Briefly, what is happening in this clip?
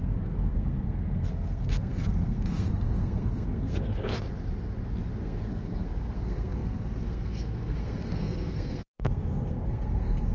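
Steady low road and engine rumble inside the cabin of a Toyota Kijang Innova Reborn creeping along in heavy highway traffic.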